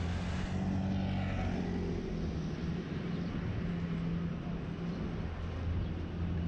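Street traffic: a car passes about half a second in, over a steady low engine hum.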